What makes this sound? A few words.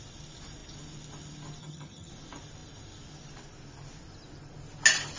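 slotted spoon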